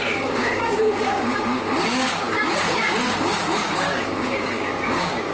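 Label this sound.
RC car engine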